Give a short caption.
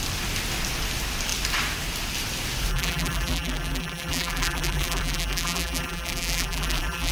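Steady rain falling, with many small drop ticks.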